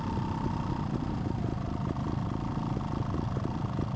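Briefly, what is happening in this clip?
Trials motorcycle engine running steadily at low revs.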